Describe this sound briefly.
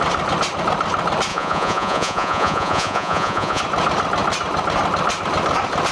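Vintage stationary engines running together: a steady mechanical clatter with many sharp ticks.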